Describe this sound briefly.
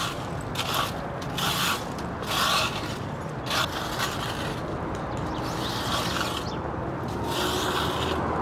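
Metal fan rake dragged over gravel and dirt.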